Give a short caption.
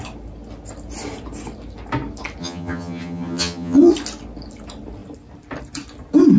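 Close-miked eating sounds: wet chewing and small mouth clicks from people eating fried chicken and alfredo pasta.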